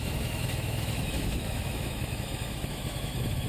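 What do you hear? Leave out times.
Ducati GT1000's air-cooled two-valve L-twin engine, heard from on board while riding, pulling and easing off with the throttle.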